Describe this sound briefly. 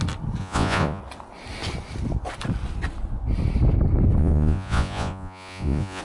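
Large plastic wheelie-bin lids being lifted and knocked.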